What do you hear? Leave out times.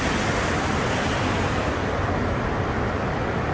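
Heavy rain pouring down in a steady hiss at the onset of a thunderstorm downpour.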